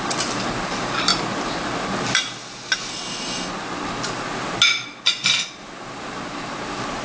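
A glass plate is set down on a tabletop with a sharp clink. A few seconds later comes a quick run of three or four clinks and knocks as a glass bowl with a metal spoon in it is set down on a wooden trivet, all over a steady low background hum.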